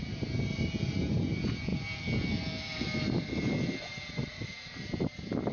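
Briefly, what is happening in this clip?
Radio-controlled scale CV-22 Osprey tiltrotor model in flight: its motors and rotors make a steady high whine that holds nearly one pitch, drifting slightly as the model passes, over an uneven low rumble.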